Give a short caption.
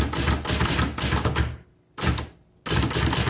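1969 Hermes 3000 manual portable typewriter being typed on: runs of quick, sharp type-bar strikes with brief pauses between them.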